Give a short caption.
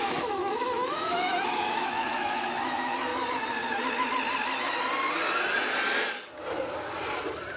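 Electric motor and gearbox of an RC scale crawler truck whining, the pitch wavering with the throttle.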